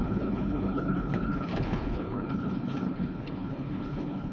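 Engine and road rumble of a vehicle driving on an icy road, heard from inside the cab. A faint high tone rises and falls over and over on top of it.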